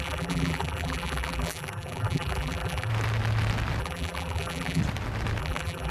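One sharp click of a Ping G 4-hybrid striking a golf ball off the fairway, about one and a half seconds in, over a steady hiss of rain and a low steady hum.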